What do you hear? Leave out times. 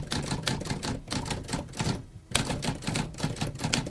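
Typewriter keys clacking in a rapid, uneven run of keystrokes.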